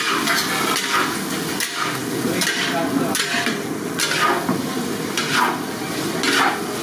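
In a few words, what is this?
spatula and wok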